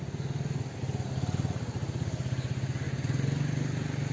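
A vehicle engine idling close by, a steady low hum with a rapid pulse that grows a little louder about a second in.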